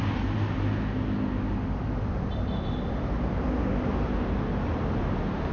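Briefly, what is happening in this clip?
Busy city road traffic, cars and motorbikes passing, heard from a roadside bus shelter. The first part is louder with shifting pitched sound over the traffic.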